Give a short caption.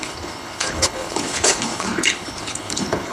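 Hand-eating of rice and chicken from metal plates: wet chewing and lip-smacking, with sharp clicks of fingers and bones against the plates.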